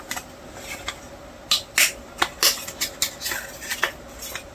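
A few sharp clicks and taps of hard plastic as a clear photo holder is handled and fitted onto its stand base, the loudest about two seconds in, with fainter ticks between.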